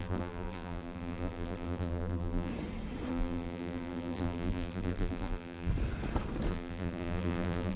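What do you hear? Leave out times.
Mountain bike being ridden down a dirt trail: a steady rumble of tyres over rough ground with the bike's constant rattling and clattering over bumps.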